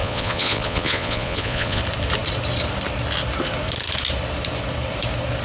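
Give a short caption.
Scattered small clicks and scrapes of a liquid-tight conduit fitting being unscrewed by hand at a pool pump motor.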